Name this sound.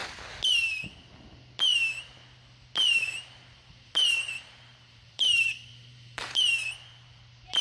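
firework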